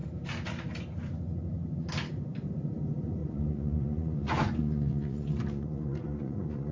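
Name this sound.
drone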